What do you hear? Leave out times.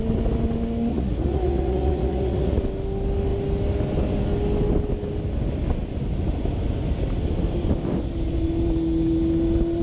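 Honda CB600F Hornet's 600 cc inline-four engine under way, heard from the bike with wind rushing past.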